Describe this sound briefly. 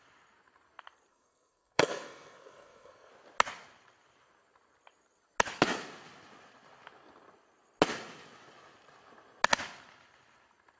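Magnus Echo Blast, a 500-gram consumer firework cake, firing its shots one after another.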